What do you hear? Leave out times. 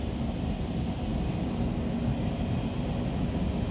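Steady drone inside a stationary SMRT C151 train car standing with its doors open at an underground platform: the hum of the car's air-conditioning and on-board equipment, even in level throughout.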